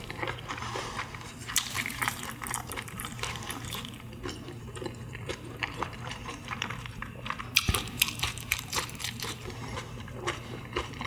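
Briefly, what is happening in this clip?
Eating sounds: chewing of sliced pressed meat (pyeonyuk) wrapped in lettuce leaves, with crisp crunches and irregular sharp clicks throughout, over a faint steady low hum.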